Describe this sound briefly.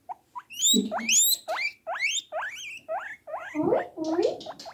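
A small animal squeaking.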